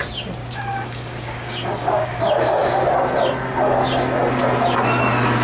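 Several house cats and a dog making short squeaky calls as they crowd round a person's hands, over a steady low hum; the calls bunch up about halfway through.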